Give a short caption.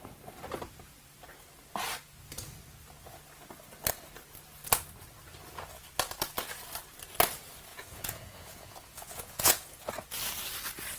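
Wrapping on a trading-card box being torn and crinkled in quiet, irregular crackles and short tears, ending with a foil card pack being torn open.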